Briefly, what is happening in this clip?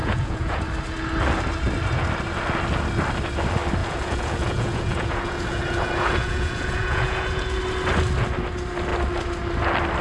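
Engwe Engine Pro 2.0 e-bike's rear hub motor whining steadily under power, with wind rushing over the microphone.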